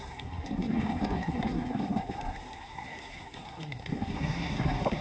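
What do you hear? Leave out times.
Underwater bubbling from a scuba diver's regulator, two long gurgling bursts of exhaled bubbles with a quieter stretch between.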